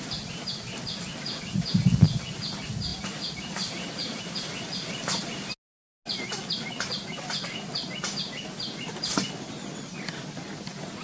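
A bird calling with a rapid run of short, evenly repeated high chirps, about four a second, broken by a brief dropout just after the middle and dying away near the end. A short low rumble about two seconds in.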